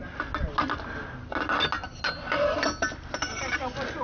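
Metal clinking and clicking as a munition is handled at a launcher: a string of sharp clinks, some with a short metallic ring.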